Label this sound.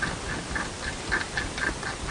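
handling noise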